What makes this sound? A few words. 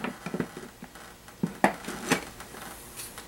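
impact driver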